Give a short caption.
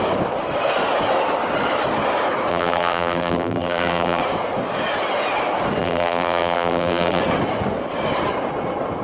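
Metra bi-level commuter train running along the rails with a steady rushing wheel noise.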